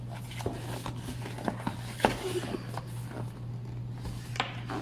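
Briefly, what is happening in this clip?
Cardboard laptop box being handled and opened by hand: scattered taps, scrapes and rustles of cardboard, with a couple of louder knocks, over a steady low hum.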